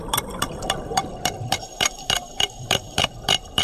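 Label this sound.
hammer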